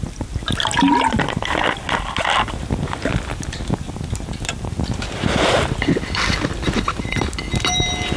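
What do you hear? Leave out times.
Camp cookware being handled: a string of separate clinks and knocks from a metal pot and utensils, some ringing briefly, with water being poured into the pot.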